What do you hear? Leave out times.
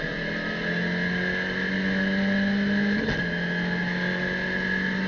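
Abarth race car's engine heard from inside the cockpit under full acceleration. Its pitch climbs slowly.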